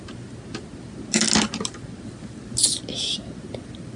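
Small plastic makeup items being handled: a short clatter of clicks about one and a half seconds in, then a lighter click and a brief hiss near the end.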